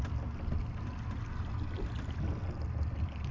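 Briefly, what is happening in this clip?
Water lapping and splashing against a small boat's hull over a steady low rumble, with faint scattered ticks and knocks.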